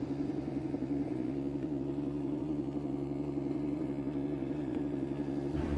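Electric motor and gear drive of a 1/10-scale Traxxas TRX-4 RC crawler running steadily with a low, even drone. A deeper rumble comes in near the end.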